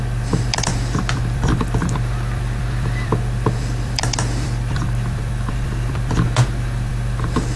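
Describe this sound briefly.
Scattered sharp clicks from a computer mouse and keyboard, a few in quick pairs, over a steady low hum.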